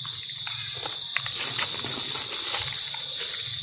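Steady high-pitched drone of insects such as cicadas or crickets, with scattered faint clicks and rustles on top.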